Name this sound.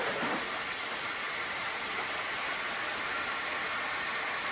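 vehicle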